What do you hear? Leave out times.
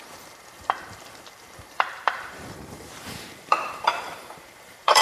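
Wooden spoon knocking and scraping against a small glass bowl as cherry tomatoes are tipped into a frying pan of pasta.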